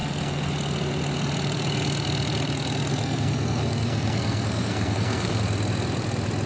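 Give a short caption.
GEK-class diesel-electric locomotive 4031 passing close by with its engine running at a steady drone.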